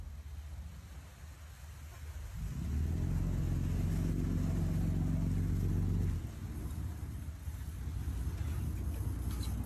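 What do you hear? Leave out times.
Sport-fishing boat's engines running under power.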